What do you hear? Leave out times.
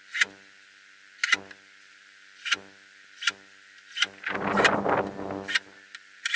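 Cordless drill/driver (DeWalt 20V) driving a screw into a door frame: a series of short trigger bursts of the motor.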